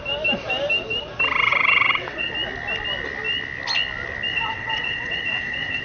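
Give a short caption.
Frogs calling from a pond.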